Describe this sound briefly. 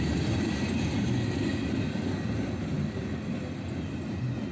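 Freight ballast cars drawn by a Brandt hi-rail truck rolling past close by: steel wheels on the rail give a steady rumble and clatter, with occasional clanks and wheel squeal.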